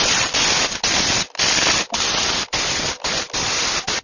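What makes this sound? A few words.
static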